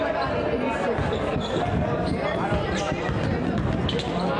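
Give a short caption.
Basketball game in a gymnasium: the ball bouncing on the hardwood court under steady talk and shouts from spectators and players, all echoing in the hall.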